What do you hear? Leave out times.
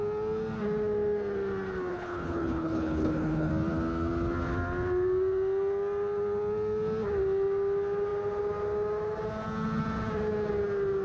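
Yamaha R6's inline-four engine at high revs, recorded on the bike, its pitch climbing under acceleration and sagging into corners.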